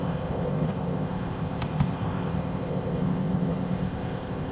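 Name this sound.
computer mouse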